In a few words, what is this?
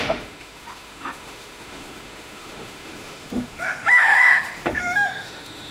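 hammer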